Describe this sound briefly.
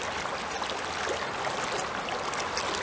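Shallow river water running over a stony bed: a steady rush of water with small splashes throughout.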